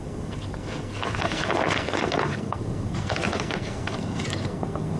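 Manila paper envelope being opened by hand, its stiff paper crackling and rustling in two clusters of short bursts, with a single click near the end.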